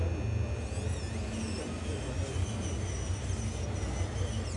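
Radio-controlled model construction machines working: a steady low rumble with several high, steady motor whines, the pitch wavering up and down about half a second in and again near the end.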